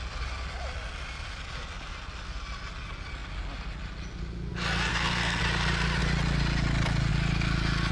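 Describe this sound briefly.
Remote-control toy tank driving over dirt and leaf litter: its drive and tracks running with a steady engine-like drone.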